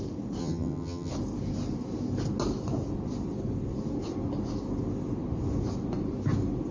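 Hands kneading a mashed potato and cornstarch dough in a glass bowl: faint soft squishing and rubbing, with two sharper clicks, about two and a half seconds in and again near the end.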